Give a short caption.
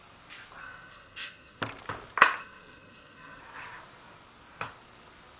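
Scattered knocks and clunks of handling as a bucket of water is set down and a plastic cell container is lowered into it, with quiet room tone between.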